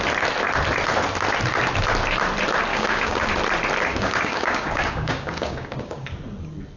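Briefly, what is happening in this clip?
Audience applauding in a concert hall.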